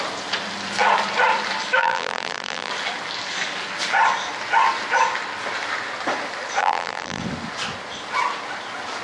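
A dog barking repeatedly, short barks coming in irregular runs of two or three.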